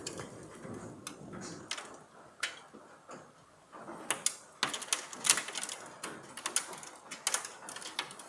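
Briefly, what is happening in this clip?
Hailstones striking hard surfaces in a hailstorm.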